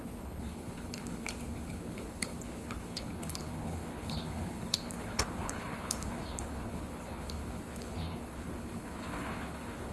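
Thick salsa verde poured into a clay bowl: soft wet splats over a steady low hum, with scattered sharp clicks and a few short high chirps.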